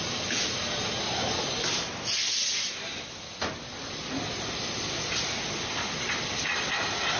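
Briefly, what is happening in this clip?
Automated rotary-table packaging machine running, with a steady mechanical hum and its pneumatic actuators clacking at irregular intervals.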